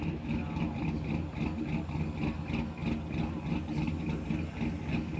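Car engine idling steadily, with an even pulse about four to five times a second.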